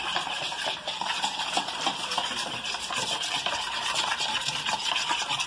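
Metal spoon stirring a liquid seasoning mix briskly in a bowl, scraping and ticking rapidly against the bowl's sides.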